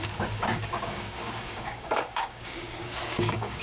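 Several light knocks and clicks of small plastic containers being handled and set down on a cutting mat: a plastic cup of craft paste and a small bottle of acrylic paint. The loudest pair of knocks comes about two seconds in, over a low steady hum.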